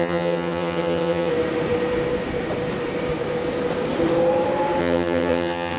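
Ride in a Kathmandu electric three-wheeler (Safa tempo): a steady electric motor whine over road and wind noise. Two more whining tones join briefly about two-thirds of the way through.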